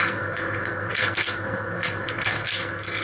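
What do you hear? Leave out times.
4x4 Rubik's cube having its layers turned through an algorithm.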